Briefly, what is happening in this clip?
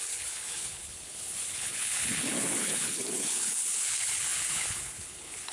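Skis carving on firm snow.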